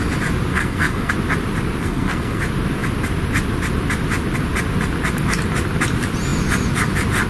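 Pastel pencil scratching across textured pastel paper in quick short strokes, a run of light scratches several a second that grows a little denser toward the end, as fine black hairs are put in.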